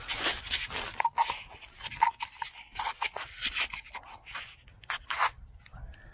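Footsteps: a run of uneven steps with some scraping.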